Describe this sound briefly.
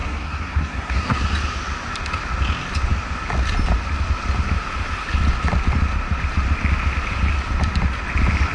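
Wind buffeting the microphone of a bicycle-mounted camera, with road noise and passing car traffic while riding down a city street.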